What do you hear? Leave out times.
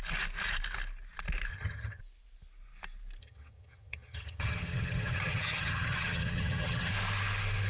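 A spade scraping and cutting into soil in short bursts.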